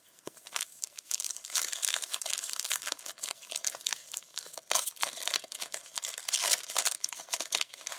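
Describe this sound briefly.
Foil wrapper of a trading card pack crinkling and tearing as it is pulled open by hand. A few scattered crackles come first.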